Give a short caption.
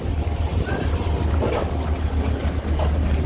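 Steady low hum of a purse-seine fishing vessel's engine and net-hauling machinery, with wind and sea wash, scattered knocks, and a faint whine that comes and goes.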